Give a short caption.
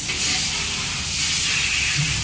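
Sharp metallic clicks and taps of rocker arms and hydraulic lash adjusters being fitted and handled on a Mahindra Xylo engine.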